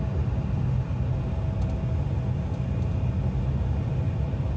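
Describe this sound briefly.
Steady low rumble of an Embraer 175's GE CF34-8E turbofan engines at taxi power, heard inside the passenger cabin, with a faint steady whine on top.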